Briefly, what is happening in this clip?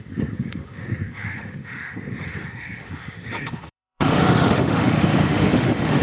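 A bird calling over and over in a quick series of short harsh calls. After a sudden cut, a louder motorcycle engine and road noise takes over while riding.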